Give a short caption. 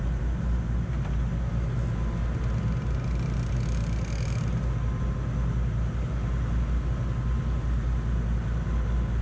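Fishing boat's engine running steadily at trolling speed, a constant low drone with a deep hum.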